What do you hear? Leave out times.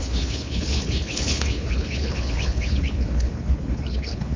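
A cat lapping water from a glass dish.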